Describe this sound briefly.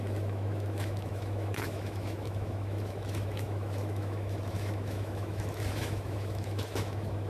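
Plastic courier pouch crinkling and rustling as it is cut open and the packed bag is pulled out, with scattered sharp crackles. Under it runs a steady low hum with air noise.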